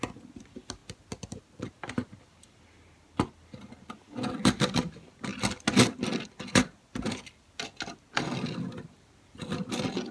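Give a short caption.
Plastic Lego pieces clicking and knocking as they are handled and pressed together, with the toy kart knocking on the tabletop as it is moved.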